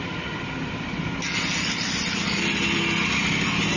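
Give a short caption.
Belt-driven grinding wheel running with a steady hum.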